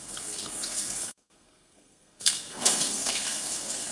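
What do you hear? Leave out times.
Water running from a tap into a steel sink while a man scoops and splashes it onto his face. It is heard in five stretches, each starting and stopping abruptly, with short silences between.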